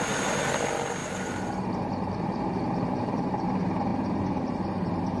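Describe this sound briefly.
AH-64 Apache attack helicopters' twin turboshaft engines and rotors running steadily, with a high turbine whine over the rotor noise.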